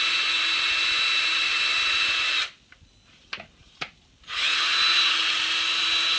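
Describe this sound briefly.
Small electric motor of a "Spin It Off" black sand magnetic separator wand running with a steady whine.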